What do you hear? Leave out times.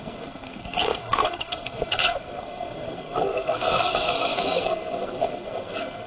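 A scuba diver's regulator breathing underwater.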